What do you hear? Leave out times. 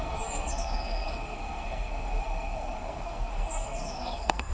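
A Class 158 diesel multiple unit moving away, its running noise fading into the distance.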